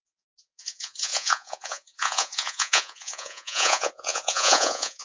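Foil wrapper of a Pokémon TCG booster pack being torn open and crinkled by hand: a dense, uneven crackling that starts about half a second in and goes on until just before the end.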